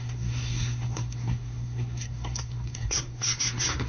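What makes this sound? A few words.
trading cards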